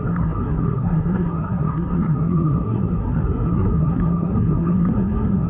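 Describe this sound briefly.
Steady rumble of riding noise (wind and tyre noise) picked up by a bicycle-mounted action camera while riding.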